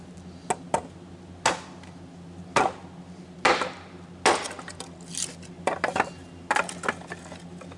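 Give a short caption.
Wood being chopped into kindling.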